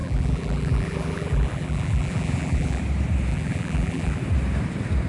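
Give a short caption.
Small waves breaking and washing along a pebbly shore, with wind buffeting the microphone in an uneven low rumble.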